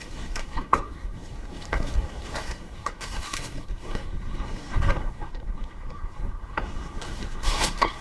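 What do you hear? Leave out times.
A propane regulator pigtail hose being handled and its fitting threaded onto a propane tank valve: rubbing and scraping of metal and rubber with scattered clicks and knocks, over a steady low rumble of road traffic.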